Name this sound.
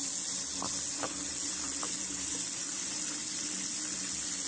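water tap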